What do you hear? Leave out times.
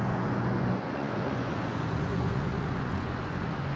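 Cars and SUVs driving past one after another, the tyre noise swelling as each goes by.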